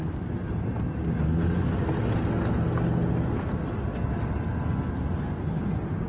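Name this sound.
train horn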